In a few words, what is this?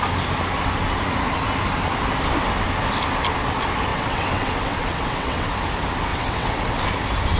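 bird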